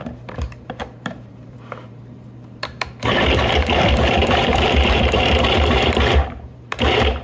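Cuisinart Little Pro mini food processor chopping fennel: the motor runs for about three seconds, then gives a short second pulse. Before the motor starts there are a few light clicks.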